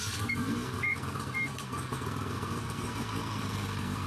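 A 2006 Ski-Doo snowmobile's two-stroke engine running steadily, seconds after being started with the electric starter.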